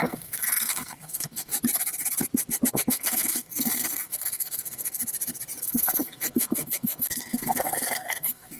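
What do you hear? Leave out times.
Small hand wire brush scrubbing rust off a rusty steel scissor blade: rapid back-and-forth scratching strokes in runs, broken by a few brief pauses.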